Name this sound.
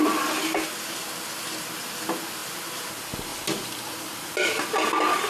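cookware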